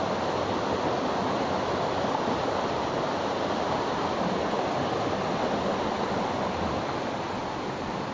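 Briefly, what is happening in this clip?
Mountain stream rushing over boulders and small cascades: a steady rush of water.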